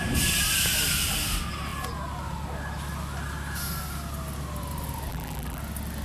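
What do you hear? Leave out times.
Emergency vehicle siren wailing. Each cycle rises quickly.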